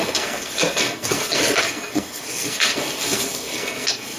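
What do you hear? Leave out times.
Metal tools and iron pieces clinking and clattering as they are handled and shifted on a workbench.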